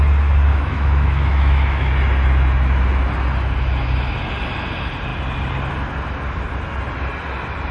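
Steam locomotive 3237, a NSW 32-class 4-6-0, working toward the listener from a distance as a low rumble that eases about four seconds in.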